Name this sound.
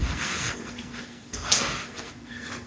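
breathing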